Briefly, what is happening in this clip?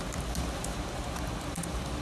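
Laptop keyboard being typed on: a handful of separate keystroke clicks spread out, not a fast run, over a faint room hum.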